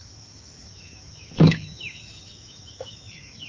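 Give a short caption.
Steady high-pitched insect chirring with scattered sharp clicks and knocks.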